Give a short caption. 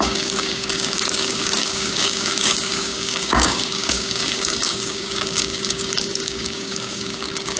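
Hot sugar candy syrup bubbling and sizzling faintly in a stainless steel pot as a silicone spatula stirs it.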